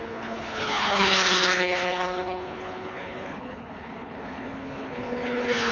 Unnamed Road, Derby, UK - British Motorcycle Grand Prix 2004 ... 125 Qualifying ...
British Motorcycle Grand Prix 2004 ... 125 Qualifying ... one point stereo mic to minidisk ... date correct ... time optional ...
23 July